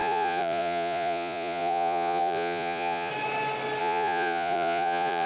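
Spartan RC boat's brushless electric motor whining as the boat runs across the water. The pitch dips briefly about a second in and again near the end as the throttle eases, then climbs back.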